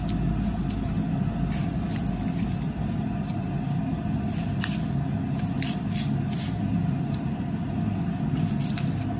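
Steady low rumble with a faint steady hum, and a few light clicks and taps as small foil-wrapped ball shell fireworks are handled and set down on a wooden floor.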